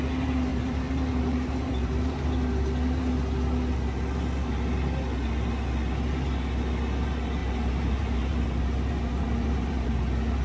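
Open-air safari truck's engine running steadily with a low, even drone.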